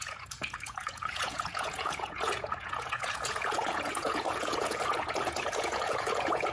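A hand sloshing and splashing foamy water in a plastic tub while swishing a small toy car through it. The splashing gets louder in the second half and stops just before the end.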